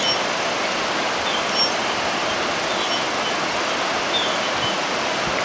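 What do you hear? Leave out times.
Steady rushing of a mountain creek flowing under a suspension bridge, with faint repeated bird chirps and a few sharp clicks.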